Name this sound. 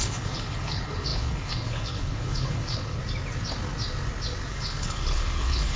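ambience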